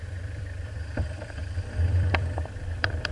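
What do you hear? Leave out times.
Low engine rumble heard from inside a four-wheel drive's cabin as it moves slowly over a rutted dirt track.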